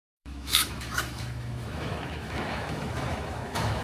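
Half a second of dead silence, then faint rustling and handling noise of a camera brushing against a puffer jacket, with a few light clicks.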